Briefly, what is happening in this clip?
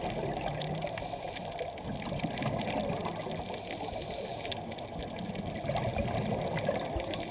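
Muffled underwater noise of scuba diving.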